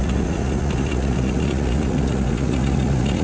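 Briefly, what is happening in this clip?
A Chevy 350 small-block V8 in a 1954 Corvette running as the car is driven, heard from inside the car with road noise.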